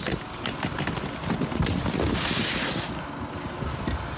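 Pneumatic roofing nailers firing in quick, irregular shots as shingles are nailed down, with a loud rush of noise about two seconds in.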